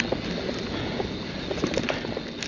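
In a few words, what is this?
heavy breathing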